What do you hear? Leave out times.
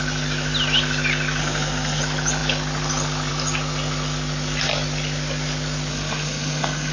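Animal calls.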